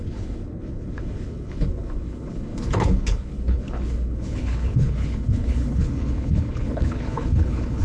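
A storage cupboard door is shut with a sharp knock about three seconds in. Soft thuds of footsteps follow, about two a second, climbing wooden stairs.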